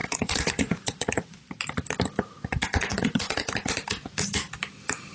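Typing on a computer keyboard: a quick run of keystrokes that thins out and stops about five seconds in.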